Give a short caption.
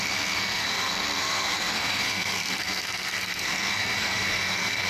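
Porter-Cable reciprocating saw running steadily with a Diablo carbide-tooth blade sawing through a concrete block: a continuous motor whine over the grinding rasp of the blade in the masonry.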